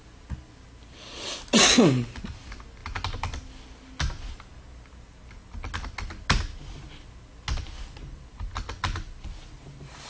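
Scattered keystrokes on a computer keyboard, a few clicks at a time in short clusters. About two seconds in comes the loudest sound, a brief falling-pitched sound.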